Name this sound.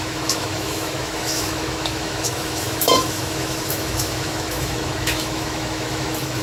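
kitchenware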